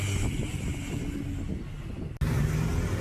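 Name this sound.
motorcycle engine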